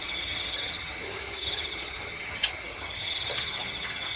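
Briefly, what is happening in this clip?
Night insect chorus.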